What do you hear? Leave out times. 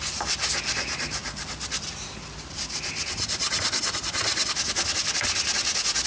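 Wax crayon being rubbed quickly back and forth over a paper plate to colour it in, faint, with brief pauses a few times.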